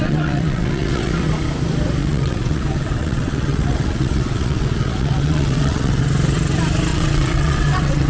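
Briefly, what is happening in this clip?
Busy street sounds.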